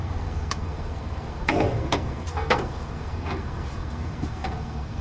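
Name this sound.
clicks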